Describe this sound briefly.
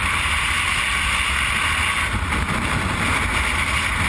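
Freefall wind rushing over a skydiver's helmet-camera microphone, a steady loud roar. It is preceded by the open door of the jump plane.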